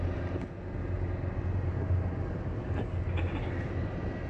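Car driving on a sandy dirt track, heard from inside the cabin: steady engine and road drone with tyre noise and a few light knocks.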